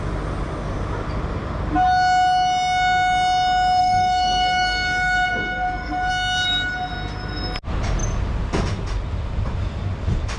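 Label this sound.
train horn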